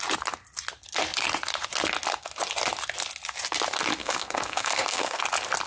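Clear plastic packaging crinkling and tearing as a rail of sockets is pulled out of it by hand, in a dense run of irregular crackles with a short lull about half a second in.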